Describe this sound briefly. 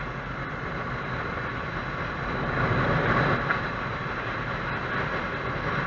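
Motorcycle engine running under way, with wind and road noise, swelling a few times as the throttle or speed changes.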